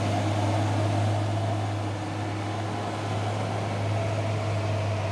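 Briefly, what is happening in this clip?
Dump truck's diesel engine pulling slowly up a steep climb, a steady low drone that grows louder as the truck draws near.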